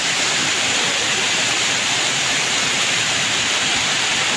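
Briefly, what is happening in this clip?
Steady rush of a waterfall, water pouring down a rock face, with no change in level.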